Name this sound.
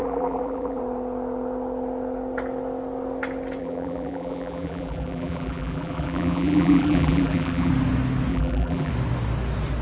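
car engine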